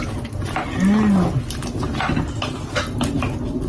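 Wooden spoon stirring chicken and green papaya in coconut milk in a pot, with irregular clacks of the spoon against the pot's side. A brief low hum-like tone sounds about a second in.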